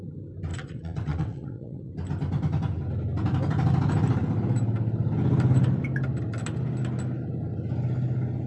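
Metal clinks, taps and scraping from hand work on an eight-plunger Bosch-type inline diesel injection pump, worked with a steel rod, with a few bright metallic pings. A steady low mechanical hum runs underneath.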